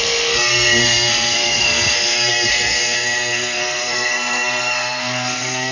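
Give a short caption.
Angle grinder cutting metal.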